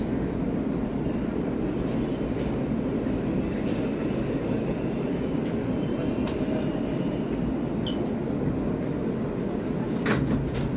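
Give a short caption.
R143 subway car heard from inside, running on the rails and coming into a station.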